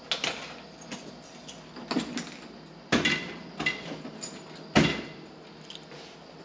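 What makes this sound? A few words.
knocks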